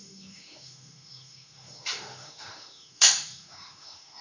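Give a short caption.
A hoe striking stony soil.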